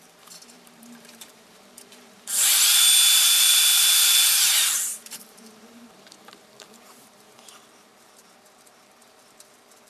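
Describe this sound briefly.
Scattered light clicks and ticks of metal tools and small parts being handled and worked against the steel machine stand.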